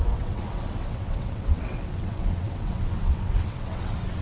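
Pug licking and smacking at a raw egg, with small wet clicks over a low rumble. Behind it, a steady high insect chirp repeats about four times a second.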